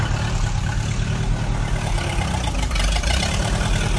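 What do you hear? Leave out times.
Tractor engine running steadily, a heavy, even engine sound.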